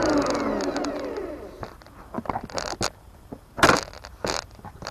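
Lawnmower switched off and spinning down, its whine falling in pitch and fading over about the first second and a half. Then a few scattered clicks and knocks, the loudest nearly four seconds in.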